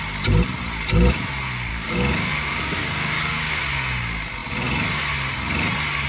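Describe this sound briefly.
Three-cylinder 1.0-litre petrol engine idling unevenly while one ignition coil is unplugged and plugged back, a cylinder-by-cylinder test to find which cylinder is misfiring.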